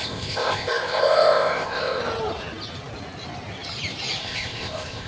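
A single long animal call about half a second in, lasting about two seconds and rising then falling in pitch, over faint high chirps.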